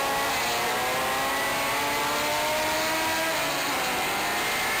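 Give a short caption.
Engines of several historic single-seater racing cars accelerating out of a corner one after another, overlapping and repeatedly rising in pitch as they rev through the gears.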